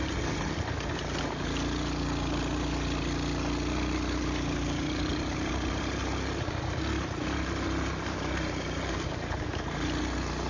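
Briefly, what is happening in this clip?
Four-wheeler (ATV) engine running steadily as it is ridden, its note swelling and easing several times with the throttle.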